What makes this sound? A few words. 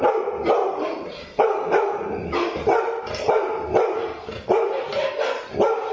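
dog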